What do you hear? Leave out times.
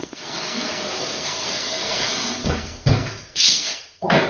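Tapepro compound applicator tube with a CF-75 corner finisher head working drywall internal corners: irregular knocks and thumps, about eight in all, as the tube and head are set into and pushed along the corner, with a scraping hiss in between.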